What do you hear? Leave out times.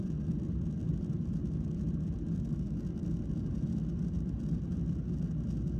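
Cabin noise of a Boeing 737-800 on its takeoff roll and lift-off: its CFM56-7B turbofan engines at takeoff thrust, heard from inside the cabin over the wing as a loud, steady, deep noise.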